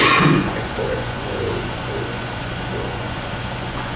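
A man briefly clears his throat in the first half second, then quiet room tone with a steady low hum.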